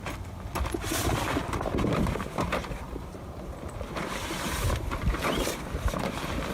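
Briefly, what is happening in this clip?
Rooftop tent's fabric travel cover rustling and swishing as it is pulled off the roof.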